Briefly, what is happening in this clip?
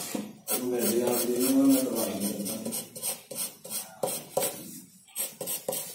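Graphite pencil scratching on drawing paper in rapid, repeated back-and-forth strokes: shading and hatching.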